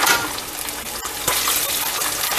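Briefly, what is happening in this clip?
Chicken wings deep-frying in a pot of hot oil: a steady crackling sizzle as the pieces are stirred and turned with metal tongs.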